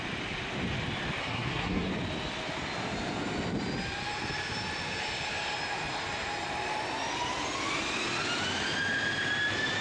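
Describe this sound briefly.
Boeing 737 CFM56 turbofan engines spooling up to takeoff thrust.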